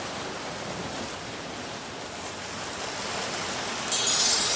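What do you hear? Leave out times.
Sea surf rushing steadily.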